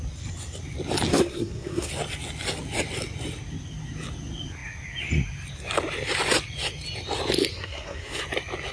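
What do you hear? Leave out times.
Outdoor ambience: a steady high insect drone over a low rumble, with scattered rustles and knocks.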